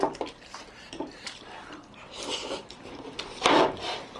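Chopsticks clicking and scraping against ceramic plates and soup bowls while momos are picked up and dipped, with one brief louder sound a little before three and a half seconds in.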